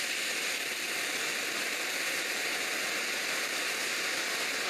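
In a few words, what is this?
hand flare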